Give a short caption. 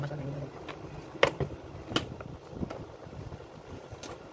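Irregular clicks and knocks of plastic and metal parts of a Makita UC4551A electric chainsaw being handled and fitted by hand, over a steady low hum.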